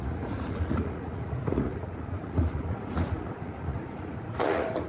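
Cardboard boxes being handled: short rustles and scrapes of corrugated cardboard as a fan's inner box is pulled out of its carton, with one louder scrape or thump near the end, over a low steady rumble.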